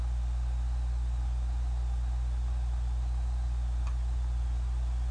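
A steady low hum with a faint even hiss underneath and no other events: the recording's own background noise.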